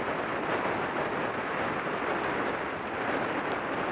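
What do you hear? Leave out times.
Steady rushing wind noise on the microphone of a camera moving along a road at speed, with no distinct engine note.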